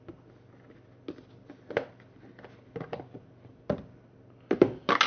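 Hands handling plastic food containers and a small coffee pot on a kitchen counter: scattered taps, clicks and knocks of plastic, a few seconds apart, the loudest cluster just before the sound cuts off abruptly near the end.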